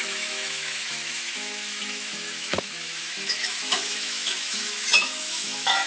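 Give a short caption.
Vegetables sizzling in hot oil in a wok as a steel spatula stirs them, with repeated sharp knocks and scrapes of the spatula against the pan.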